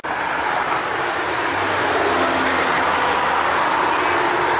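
Street traffic ambience: a steady wash of passing car noise with a faint engine hum in the middle, broken by a brief dropout just after the start.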